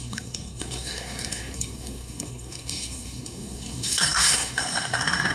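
Silicone spatula scraping sauce from a small bowl and stirring it into a steel saucepan of simmering sauce, with light taps and clinks. The stirring gets louder and quicker from about four seconds in.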